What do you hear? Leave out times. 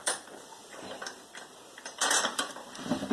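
Hand-operated steel paper log press being worked on wet paper: light metallic clanks and rattles from the perforated lid and lever handles.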